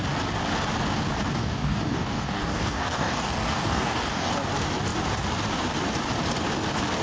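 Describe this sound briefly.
Steady, heavy rain in a thunderstorm: a dense, even hiss that hardly changes in loudness.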